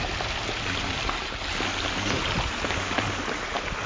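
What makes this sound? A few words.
water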